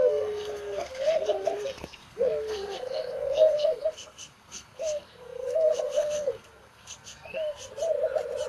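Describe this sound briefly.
Male F1 ringneck dove × European turtle dove hybrid cooing over and over.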